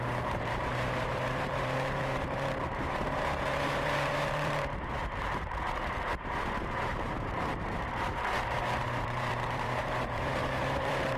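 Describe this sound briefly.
Mini Clubman R55 on its stock exhaust, driven on the road.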